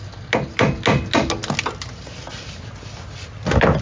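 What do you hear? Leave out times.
Hammer tapping on the rusted-on 15 mm brake-line banjo bolt at the front brake caliper to break it loose.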